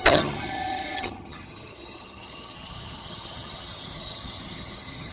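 Maxon tuckaway hydraulic lift gate in operation: a sharp metal clunk just after the start and a second one about a second in, then a steady hiss with a faint high whine as the steel platform lowers.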